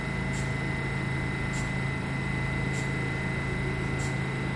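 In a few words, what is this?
subway train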